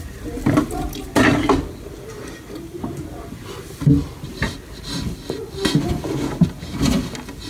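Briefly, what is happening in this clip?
Irregular rustling of fluffy paper hamster bedding being handled, with scattered light clicks and knocks and a couple of louder bursts.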